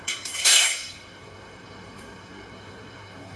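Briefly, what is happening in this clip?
Irregular clinks and knocks of metal laundry-organizer tubes and parts being handled and set down, a few louder strikes among many lighter taps, over a steady low hum.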